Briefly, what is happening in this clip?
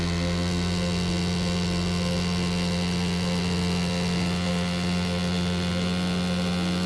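Bajaj Pulsar NS200's single-cylinder engine held at high revs during a standing burnout, the rear tyre spinning on the tarmac. The engine note stays at one steady pitch.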